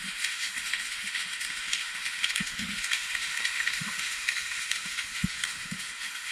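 Underwater ambience picked up through a camera's waterproof housing: a steady hiss, scattered crackling clicks and a few low muffled thumps.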